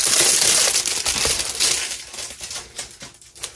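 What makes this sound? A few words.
packaging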